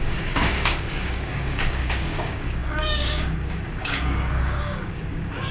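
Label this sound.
kitten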